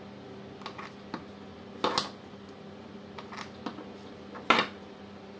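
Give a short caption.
Metal-cased 18650 lithium-ion cells clicking and clinking as they are picked up, set down on a wooden desk and knocked against other cells.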